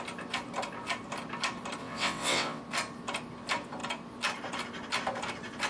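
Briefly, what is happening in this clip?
Cub Cadet CHL 500 hydraulic mower lift being pumped up by its hand lever under a riding mower's weight.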